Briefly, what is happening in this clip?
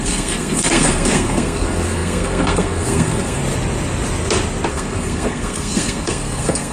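Hard plastic clicking and knocking as the white panels of an Olymplast ODC 03 M drawer cabinet are pressed and snapped into the cabinet's base.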